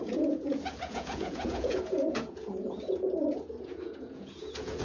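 Domestic pigeons cooing, several low coos overlapping in quick succession.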